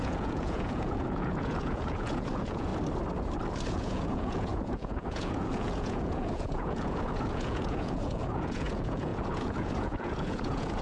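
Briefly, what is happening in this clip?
Wind buffeting an action camera's microphone over the rumble and rattle of a mountain bike riding fast down a dirt trail, with frequent small clicks and knocks throughout.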